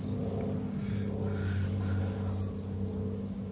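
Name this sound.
bird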